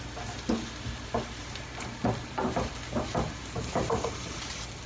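Corn tortillas frying faintly in a little oil in a hot skillet: a soft sizzle, with light, irregular taps of a spatula against the pan as the tortillas are turned.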